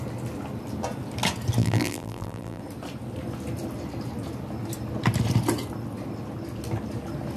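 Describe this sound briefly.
Thick hot eggplant caviar being spooned through a plastic funnel into a glass jar: wet plops and pours of the sauce.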